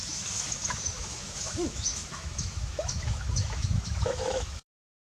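Water sloshing and dripping as a bamboo pole paddles a bamboo raft along, with birds chirping in short high calls. The sound cuts out completely for about half a second near the end.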